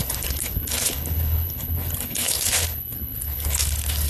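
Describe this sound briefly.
Foil trading-card pack wrapper being torn open and crinkled by hand.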